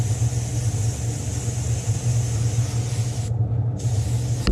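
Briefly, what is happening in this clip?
Airbrush spraying in several short passes, a hiss that starts and stops, over a steady hum from the spray booth.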